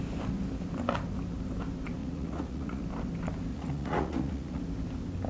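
Close-up chewing of a mouthful of pork and kimchi, with scattered small clicks and mouth sounds over a steady low hum.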